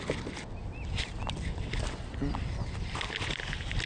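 Scattered light clicks and knocks from a baitcasting reel and rod being handled in a kayak, with a cluster of sharper clicks about three seconds in, over a low rumble.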